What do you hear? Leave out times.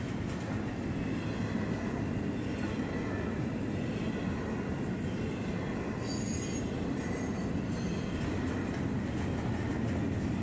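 Florida East Coast Railway freight train of double-stack container cars rolling past: a steady, loud rumble of steel wheels on rail, with thin squealing from the wheels.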